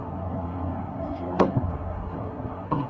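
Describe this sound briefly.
A few scattered light clicks and knocks.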